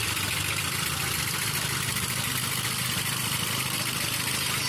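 Miniature live steam locomotive hauling a ride-on passenger train past at speed: a rapid, even exhaust beat over the steady rumble of wheels on the track.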